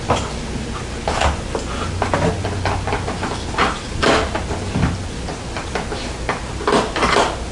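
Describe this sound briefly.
Plastic sliding covers and the spinning centre of an Aikiou interactive puzzle feeder being pawed and nosed open by a puppy: irregular clicks and knocks.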